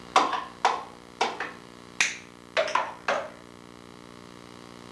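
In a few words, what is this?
wooden drawer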